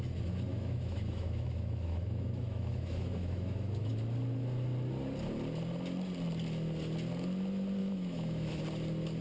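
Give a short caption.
Race car engine heard from inside the cabin, revving up and falling off again and again as the car is driven hard through the laps.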